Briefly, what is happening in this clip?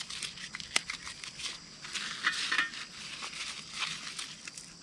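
Crinkling and tearing of a wrapper being handled and opened by hand, with scattered small clicks and taps of camp cooking gear.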